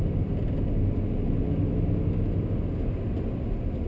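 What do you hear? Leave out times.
2003 E39 BMW M5's 4.9-litre V8 running under way with tyre and road noise, heard from inside the cabin.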